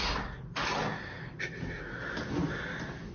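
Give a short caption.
An interior door's knob is worked and the door opened.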